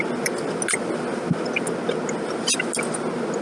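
A handful of faint, sharp crunches from someone chewing a Kool-Aid pickle slice, the loudest about half a second in.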